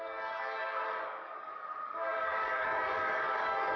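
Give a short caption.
Air horn of an approaching CSX freight train's GE diesel locomotive blowing for the grade crossing.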